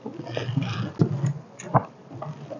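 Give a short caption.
Close-up eating sounds: chewing and lip-smacking with many small clicks from chopsticks and paper takeaway boxes.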